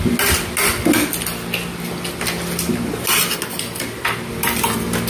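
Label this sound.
cutlery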